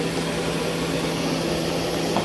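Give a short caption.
Kitchen work sounds.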